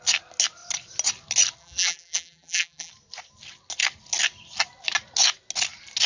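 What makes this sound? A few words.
knife on mortar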